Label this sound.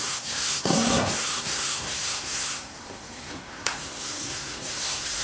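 potter's wheel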